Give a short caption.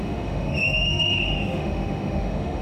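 Kawasaki Heavy Industries C151 metro train running on the track with a steady rumble.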